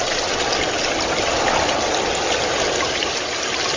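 Steady trickling, flowing water, with faint droplet-like ticks over it.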